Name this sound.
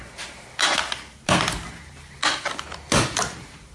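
hard case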